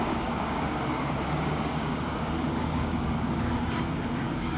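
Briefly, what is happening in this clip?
Claas Jaguar 870 self-propelled forage harvester running while chopping maize, a steady heavy machine drone with steady whining tones.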